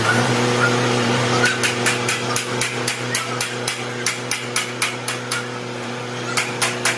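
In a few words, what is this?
chain hoist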